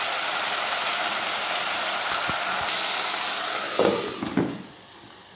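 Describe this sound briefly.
Chicken pieces sizzling in a pot on a gas stove as the meat lets out its own water.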